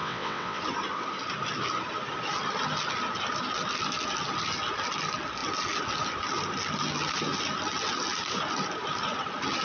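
Plastic courier mailer crinkling and rustling as it is torn open by hand, with a few sharper crackles about seven and eight seconds in as a cardboard box is pulled out of it.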